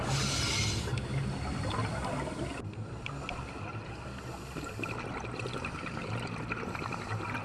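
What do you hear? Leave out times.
Underwater sound of scuba divers breathing through regulators.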